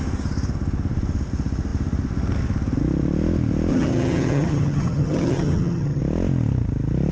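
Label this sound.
snowmobile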